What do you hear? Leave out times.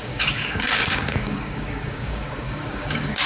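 A plastic slime tub and its lid being handled on a table: a few short scrapes and clicks.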